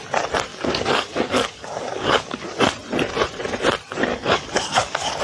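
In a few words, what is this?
ice chewing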